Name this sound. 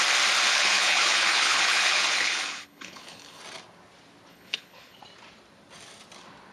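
electric drill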